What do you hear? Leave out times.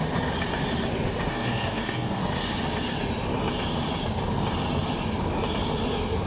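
High-speed express passenger train running through a station at speed.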